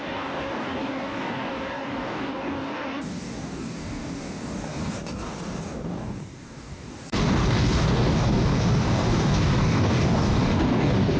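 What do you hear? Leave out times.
Military jet aircraft in flight, a steady engine noise.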